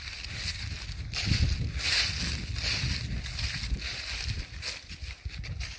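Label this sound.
footsteps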